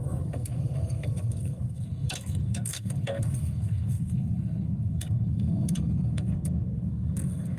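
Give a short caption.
Hand ratchet clicking on the torque mount bolt of a 2013 Ford Escape. First come scattered metallic clinks of tools on the bracket.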